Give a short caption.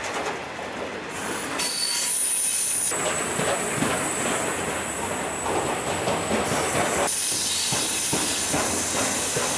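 A long rake of covered bogie hopper wagons rolling past at close range: a steady rumble and clatter of steel wheels on rail.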